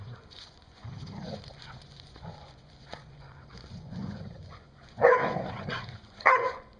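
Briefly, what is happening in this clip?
Two Labradors growling and barking while playing tug-of-war with a fleece rope toy.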